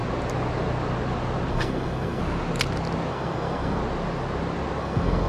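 Small trout stream flowing, a steady rushing hiss with a low steady hum underneath. Two light clicks about one and a half and two and a half seconds in.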